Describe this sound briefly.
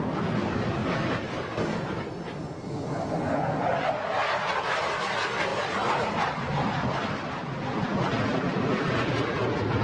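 Chengdu J-20 stealth fighters flying past in formation: a loud, continuous jet roar with a deep rumble that swells and eases slightly.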